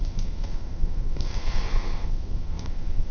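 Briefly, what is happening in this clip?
Typing on a computer keyboard, with scattered sharp key clicks and mouse clicks, over a steady low hum.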